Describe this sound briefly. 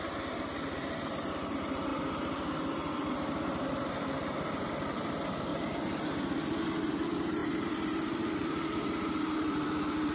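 Single-cylinder diesel engine of a two-wheel hand tractor converted into a mower, running steadily under load as it cuts through undergrowth.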